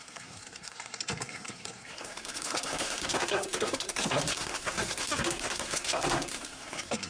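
Hail pelting a vehicle: a rapid, irregular patter of hard hits on the body and windows, much denser from about one and a half seconds in.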